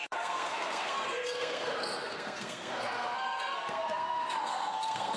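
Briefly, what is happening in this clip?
Basketball game sounds echoing in a gymnasium: spectators' voices calling and shouting over one another throughout, with a basketball bouncing on the hardwood floor.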